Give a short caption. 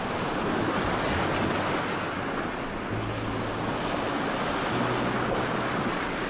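Steady rain falling on leafy foliage, a dense, even hiss of raindrops with no let-up.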